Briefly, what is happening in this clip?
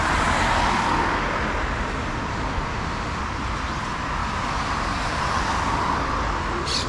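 Road traffic on a city avenue: cars passing over a steady hum of traffic.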